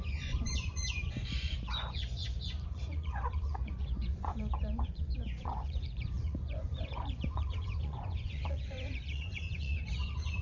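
Chickens clucking and young chicks peeping in short, frequent high chirps as they feed, over a steady low rumble.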